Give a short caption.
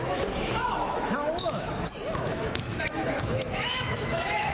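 Basketball bouncing on a hardwood gym floor during play, under steady spectator chatter and calls in a large gymnasium.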